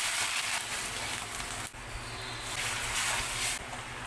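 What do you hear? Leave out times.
Mackerel sardines, onion and garlic sizzling and bubbling in a steel wok: a steady hiss that changes abruptly several times between short cooking clips.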